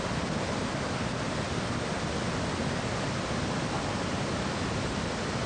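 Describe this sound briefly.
Whitewater rushing steadily over a rock cascade at a waterfall, the river running high after a typhoon.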